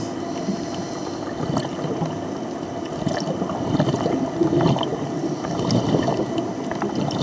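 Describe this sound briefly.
A scuba diver's regulator breathing, heard underwater.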